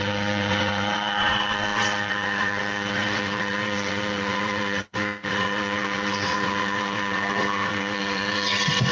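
Steady electrical hum with many even overtones, carried on the call's audio line, cutting out for a moment about halfway through. A short, louder sound comes near the end.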